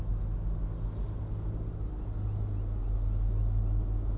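EMD GP38-2 diesel locomotive's two-stroke V16 running at a distance, a low steady drone that grows louder about halfway through. Insects buzz steadily in the background.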